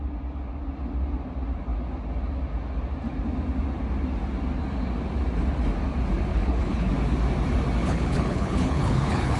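JR Freight EH500 'Kintaro' electric locomotive hauling a container freight train through the station without stopping. Its running noise grows steadily louder as it approaches and draws level, with a run of sharp wheel-on-rail clicks as the locomotive goes by near the end.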